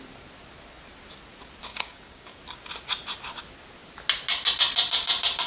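A small metal tool scraping pressed eyeshadow out of a compact. A few light scrapes come first, then about halfway through a quick run of sharp scratching strokes, about nine a second, which stops just before the end.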